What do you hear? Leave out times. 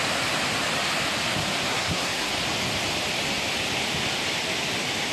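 Tortum Waterfall, a tall multi-strand waterfall plunging over a rock cliff, giving a loud, steady rush of falling water that does not change.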